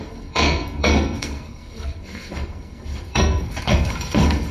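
A mason's basuli (hammer-adze) chipping at a rough concrete ceiling to knock down high spots and level it: two sharp strikes, a pause of about two seconds, then four more strikes at about two a second.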